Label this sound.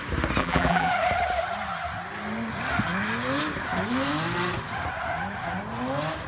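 drift car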